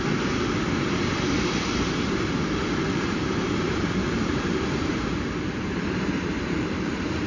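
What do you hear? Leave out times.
Airbus A330-243F freighter's Rolls-Royce Trent 700 jet engines running during taxi and takeoff.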